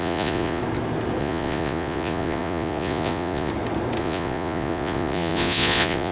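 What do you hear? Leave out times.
Pages of a Bible being leafed through, with soft paper rustles and handling noise over a steady room hum.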